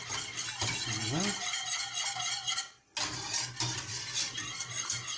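Wire whisk beating a thin pastry-cream mixture of milk and cornstarch in a stainless steel saucepan: a rapid, continuous clinking and scraping of the wires against the pan. The sound cuts out for a moment about halfway through, then resumes.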